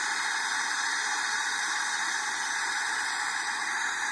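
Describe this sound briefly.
Air ambulance helicopter running on the helipad: a steady, even rushing hiss from its turbines and rotor, with no distinct blade beat.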